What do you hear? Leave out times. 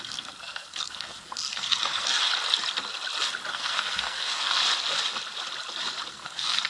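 Seawater rushing and splashing along a kayak's hull as a hooked porbeagle shark tows it at about three knots.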